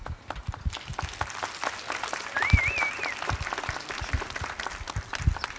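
Thin, scattered audience applause with a few low thumps, the loudest about two and a half seconds in. A short warbling whistle sounds in the middle.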